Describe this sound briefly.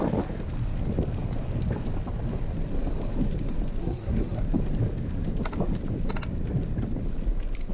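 Wind rushing over the microphone of a camera mounted on a mountain bike riding a dirt road, with the tyres running on dirt and many short clicks and rattles from the bike over bumps.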